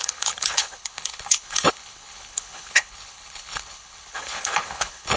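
Small sharp metal clicks and ticks of pliers working at the small electric motor of an RC nitro starter box, a quick string of them in the first two seconds, a few more around the middle and another cluster near the end.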